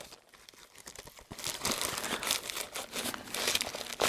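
Paper rustling and crinkling as a cluster of paper flowers is pushed into a paper envelope pocket, starting after a near-quiet first second and a half and running on as a busy crackle of small ticks.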